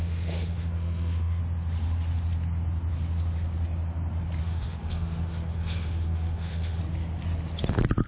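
Steady low hum with a few light splashes of water. About seven and a half seconds in, the camera goes under the water and the sound turns to muffled underwater sloshing and gurgling.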